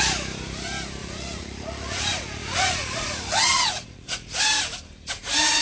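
FPV quadcopter's brushless motors and DalProp Fold 5.1 folding propellers whining in repeated throttle bursts as the drone flips and rolls. Each burst rises and falls in pitch, roughly every second, and the bursts grow louder about halfway through as a low steady hum underneath fades.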